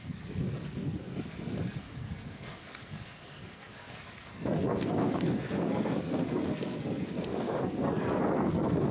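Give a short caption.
Skis sliding and scraping over packed snow on a descent, mixed with wind buffeting the microphone.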